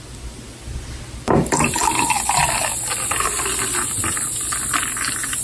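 Two sharp clicks, then liquid being poured into a glass, with a pitch sliding down and a run of small crackles.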